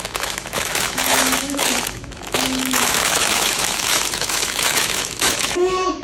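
Thin clear plastic packaging crinkling and rustling in irregular handfuls as bagged Santa hats are handled and pulled out. Near the end, an infant babbles briefly.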